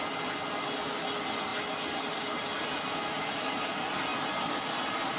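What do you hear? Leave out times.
Steam-powered sawmill running: the large circular saw blade and its flat belts and pulleys, driven by a one-cylinder steam engine, make a steady, even mechanical noise with faint steady tones in it.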